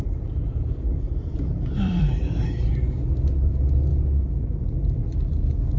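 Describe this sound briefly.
Car driving in slow town traffic, heard from inside the cabin: a steady low rumble of engine and tyres on the road.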